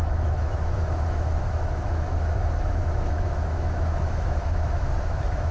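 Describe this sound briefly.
Steady low drone of a Thor Vegas motorhome cruising at highway speed: engine and road noise.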